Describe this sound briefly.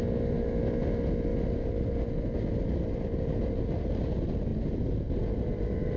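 Sport motorcycle cruising at highway speed: heavy wind rush over the camera microphone, with the engine's steady drone underneath.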